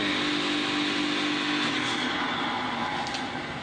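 Hydrant pump set running in the pump room: a steady mechanical drone with a hum, the hum cutting out and the level dropping slightly about halfway through.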